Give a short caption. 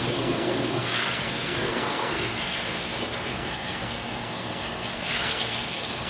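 Compressed-air blow gun hissing in repeated bursts as it blows water off knife blades, over a steady low factory hum.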